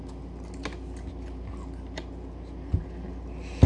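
People chewing bites of raw green cayenne pepper: faint crunching clicks over a steady low hum, with a thump about three seconds in and a louder one near the end.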